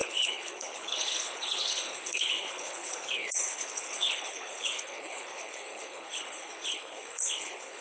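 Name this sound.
cardinal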